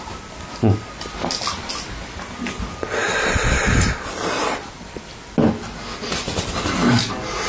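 Handling knocks and a sharp thump as a man moves about, with a long breathy sound in the middle.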